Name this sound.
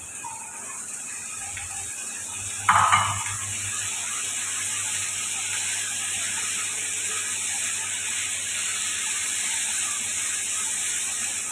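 frying food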